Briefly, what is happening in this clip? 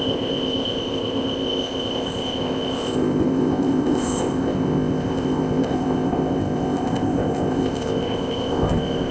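Funicular car climbing with a steady rumble of its running gear. A thin, high-pitched squeal comes and goes over it.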